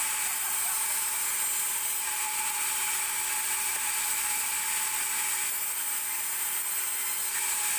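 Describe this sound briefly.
Sawmill vertical band saw running with a steady whine, ripping lengthwise through a thick timber slab.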